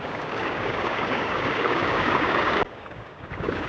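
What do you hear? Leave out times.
Ocean surf washing over shoreline rocks, a steady rushing noise that slowly builds.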